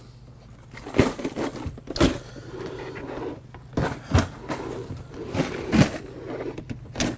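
Clear plastic tackle boxes clattering as they are handled and set down into a boat's storage compartment: a string of irregular knocks and scrapes.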